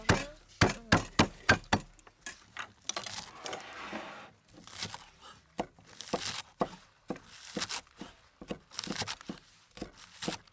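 Cleaver chopping green onions on a thick round wooden chopping block: a run of sharp chops, about four a second at first, then more irregular.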